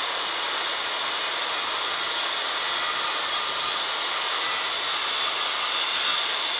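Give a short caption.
Corded circular saw starting up and cutting along a wooden board with a steady high whine.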